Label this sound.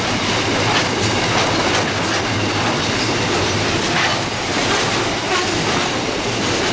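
freight train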